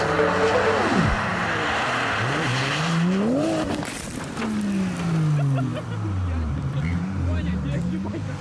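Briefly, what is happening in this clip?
Drift cars' engines revving on an ice track, the pitch climbing and falling several times as the throttle is worked.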